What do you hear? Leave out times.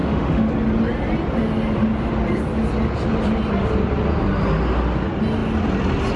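Busy city street traffic noise: a heavy vehicle's engine running nearby with a steady low hum, under background voices.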